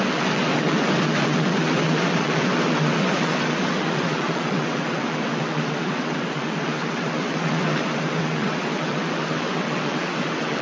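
Steady wash of ocean surf, swelling slightly a second or two in and then easing back.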